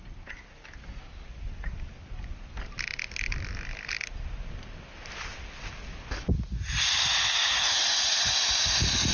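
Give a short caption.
Gear being handled and packed: rustling of fabric bags and knocks and clicks from a bicycle.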